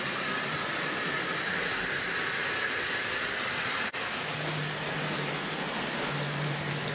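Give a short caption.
Model railway locomotive, a Drummond M7 tank engine model hauling a mixed freight, running on the layout: a steady whir of its electric motor and wheels on the track.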